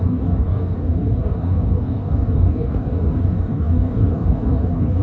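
A steady low rumble with a fainter hiss over it, unbroken and without speech.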